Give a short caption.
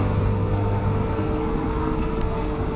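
Electric suburban train running at speed, heard from inside the carriage: a steady rumble of wheels on rail with a constant hum.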